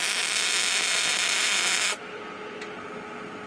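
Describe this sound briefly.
Arc welding steel: the welding arc crackles and hisses as a bead is laid joining the truss plate to the axle tube.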